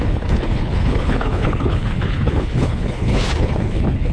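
Mountain bike rolling fast down a dirt trail, with wind buffeting the GoPro's microphone in a heavy rumble. Short clatters and crunches from the tyres and bike run through it.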